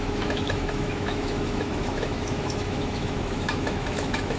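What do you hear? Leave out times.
Reef aquarium's circulating water.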